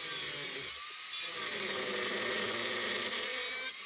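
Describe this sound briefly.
Angle grinder with a cutting disc starting up and cutting through brass welding-torch necks, in three runs; after each of the first two the motor winds down with a falling pitch. A few light clicks of handling come before the first start.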